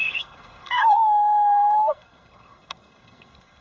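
Two loud, steady-pitched squeaks made to catch a puppy's attention: a short high one, then, about a second in, a longer, lower one lasting just over a second.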